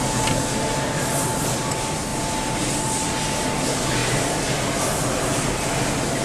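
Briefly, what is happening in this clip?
Steady hiss of blowing air and machine hum from a KBA Rapida 105 sheetfed offset press that is switched on, with a constant high whine.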